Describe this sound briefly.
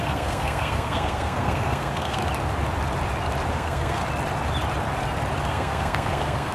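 Steady rain falling and pattering on umbrellas, with small birds chirping now and then.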